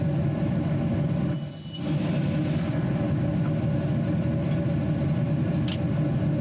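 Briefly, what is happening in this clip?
Aluminium-cutting circular saw with a 420 mm blade running steadily.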